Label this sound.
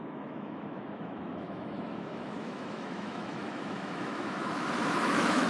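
rushing noise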